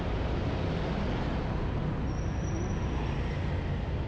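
Steady traffic noise heard from a moving motorcycle: its own engine and road noise mixed with the scooters, cars and trucks around it.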